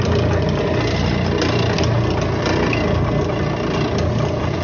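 Sheldon 10-inch by 20-inch engine lathe running under power, its motor and headstock gearing giving a steady mechanical hum with a few faint ticks.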